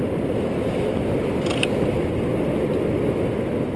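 Steady rush of a small river's current running over rocks, with one short click a little under two seconds in.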